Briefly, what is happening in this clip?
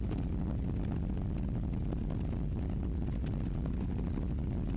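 Heavy wind buffeting on a microphone mounted outside a moving Nissan Skyline R33 GT-R, a steady low rush.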